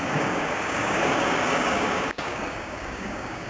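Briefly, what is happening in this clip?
Small sea waves washing onto a beach.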